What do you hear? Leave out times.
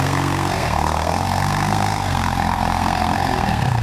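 Quad bike (ATV) engine revving up and down repeatedly as it is ridden through mud, the pitch rising and falling with the throttle.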